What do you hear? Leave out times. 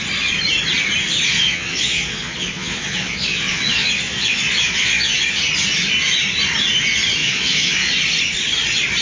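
Many small birds chirping continuously in a dense chorus.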